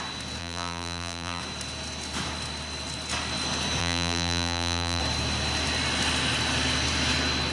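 Corn puff snack extruder running: a steady motor hum with a constant high whine, and a louder rushing noise that comes in about three seconds in.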